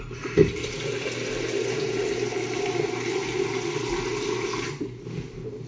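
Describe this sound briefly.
A few light knocks.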